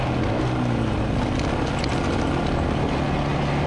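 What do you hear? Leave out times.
SYM ATV engine running while riding along a village road.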